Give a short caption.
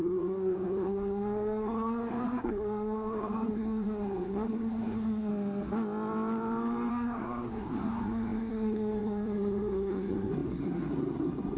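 Kawasaki ZX25R's four-cylinder engine with a racing exhaust, under way at a steady high note.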